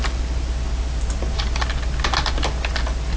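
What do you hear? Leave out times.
Typing on a computer keyboard.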